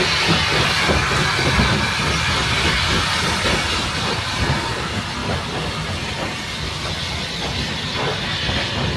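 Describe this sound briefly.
Steam locomotive 'Guinness' 3BG on the move, with steam hissing over a continuous clatter of knocks.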